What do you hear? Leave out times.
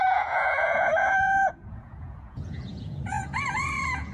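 Domestic roosters crowing.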